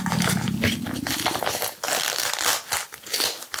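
Plastic carrier sheet and painter's tape crinkling and crackling as they are peeled off a dried gold leaf skin, with sharp little crackles through the second half. A low vocal hum sounds over the first two seconds.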